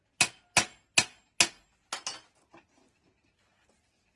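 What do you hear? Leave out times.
Stick (arc) welding on steel: two short bursts of arc crackle as tack welds are laid.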